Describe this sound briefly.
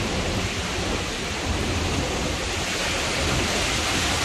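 Hurricane-force wind with driving rain.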